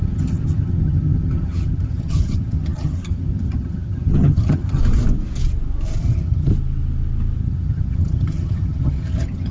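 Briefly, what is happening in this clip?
Car driving slowly, heard from inside the cabin.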